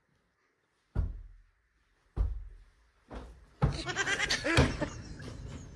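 Heavy thuds of foam sofa cushions striking a person: three single blows about a second apart, then a rapid flurry of blows from about four seconds in, with voices yelling over them.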